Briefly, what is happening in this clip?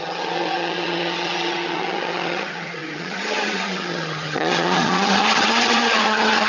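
Small race car's engine revving hard, its pitch climbing and dropping again and again as the driver accelerates, shifts and brakes between slalom cones.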